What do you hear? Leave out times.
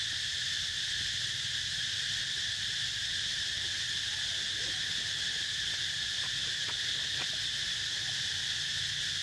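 Steady, unbroken high-pitched insect chorus droning without pause.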